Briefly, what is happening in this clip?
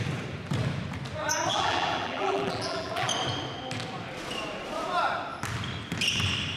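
A basketball being dribbled and bounced on a hardwood gym floor amid players' voices and calls, echoing in a large gymnasium.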